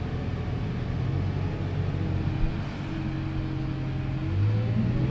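Wheel loader's diesel engine running steadily, heard from inside the cab, with a rise in engine pitch about four seconds in as it picks up revs.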